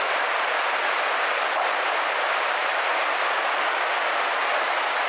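Flash-flood torrent of muddy water rushing past: a steady, even rush of water, with one brief tick a little under two seconds in.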